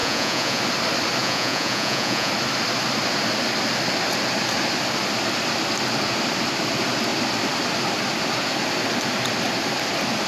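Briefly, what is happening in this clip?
Shallow stream rushing steadily over small cascades between rocks, a constant even sound of running water.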